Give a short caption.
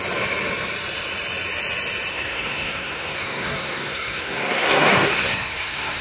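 Oxy-fuel torch flame hissing steadily as it heats the cast rear axle housing to free a pressed-in pinion bearing.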